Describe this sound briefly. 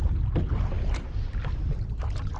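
Kayak paddle strokes: the blades splash and drip in the water at irregular intervals, over a steady low rumble of wind on the microphone.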